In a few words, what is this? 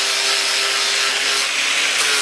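belt grinder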